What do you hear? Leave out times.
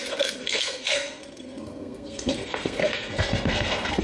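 A rubber band is slipped off a rolled, plastic-coated poster, and the poster is unrolled and handled.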